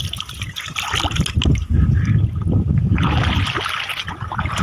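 Shallow seawater splashing and trickling as someone wades and reaches through it over a reef flat, with a low rumble and a few sharp clicks in the middle.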